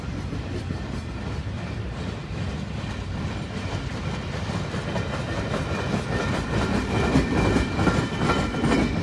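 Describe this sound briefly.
BNSF manifest freight cars rolling past.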